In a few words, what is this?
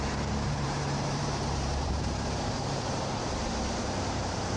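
engine rumble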